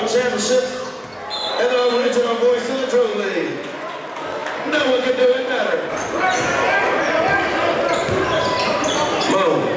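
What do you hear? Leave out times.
Basketball dribbled on a hardwood gym floor, its repeated bounces echoing in a large gym under the voices and shouts of the crowd.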